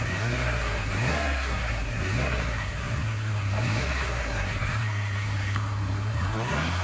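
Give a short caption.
Triumph Rocket 3 R's 2,458 cc inline three-cylinder engine idling, with several short throttle blips that raise the pitch and let it fall back.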